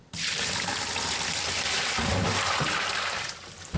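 Salt brine poured from a glass bowl through a plastic colander into a stainless steel sink, a steady rush of splashing water lasting about three seconds. Near the end the cucumbers tumble into the colander with a few low knocks.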